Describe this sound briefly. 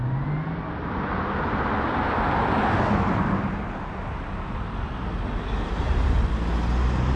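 Road traffic.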